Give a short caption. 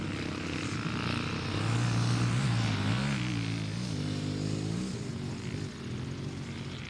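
Yamaha Ténéré enduro motorcycles riding on sand, engines revving up and down as the riders accelerate and ease off, with more than one bike heard at once.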